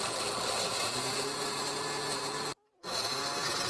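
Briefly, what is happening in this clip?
A 16-speed countertop blender running on frozen strawberries.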